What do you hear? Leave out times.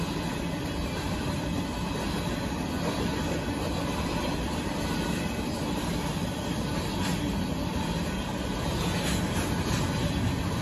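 Covered hopper cars of a Union Pacific grain train rolling past close by: a steady, continuous noise of steel wheels running on rail.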